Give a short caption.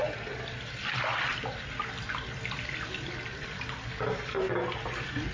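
Bathroom sink tap running while a glass vase is scrubbed and rinsed.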